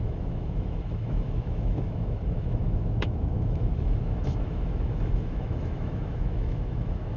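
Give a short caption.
Steady low rumble of a car driving, heard from inside the cabin: engine and tyre noise on a snow-covered road.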